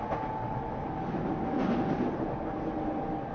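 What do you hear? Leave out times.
Inside an E231 series 1000 electric commuter train running at speed.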